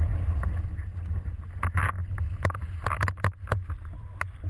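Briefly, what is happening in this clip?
Wind and water on a boom-mounted GoPro on a windsurfer.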